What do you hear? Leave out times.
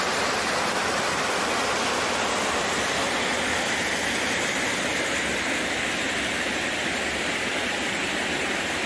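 Waterfall rushing steadily, a constant wash of falling water. Its loudness and tone change abruptly a few times.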